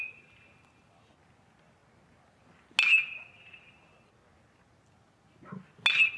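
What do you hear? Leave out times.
Metal baseball bat striking pitched balls in batting practice.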